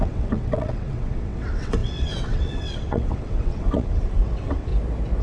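A bird calling in the background, a quick series of chirps about one and a half seconds in and again near the end, over a few faint knocks and clicks of hands working at a plastic sump basin.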